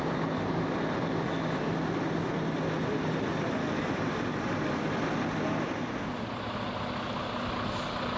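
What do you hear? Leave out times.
Single-axle dump truck's diesel engine running.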